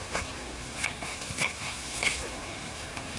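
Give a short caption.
Large kitchen knife chopping red chillies and lemongrass on a thick round wooden chopping board.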